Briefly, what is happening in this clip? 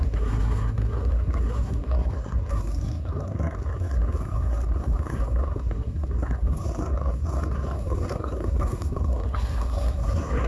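Domestic tabby cat purring loudly and without a break as it is stroked on the head, a steady low rumble close to the microphone.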